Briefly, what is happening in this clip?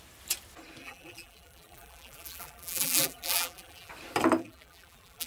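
A kitchen knife chopping a bunch of fresh dill on a wooden cutting board: a few sharp chops with quiet spells between them.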